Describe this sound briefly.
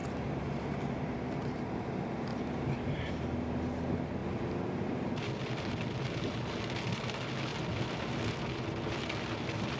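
Thunderstorm.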